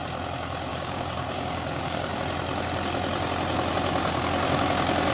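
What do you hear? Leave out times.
Sonalika DI 750 tractor's diesel engine running under load while its rear rotavator churns through the soil.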